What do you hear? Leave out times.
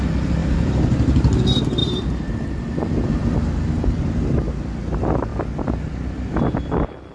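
Engine rumble and road and wind noise heard on board a moving vehicle riding through traffic.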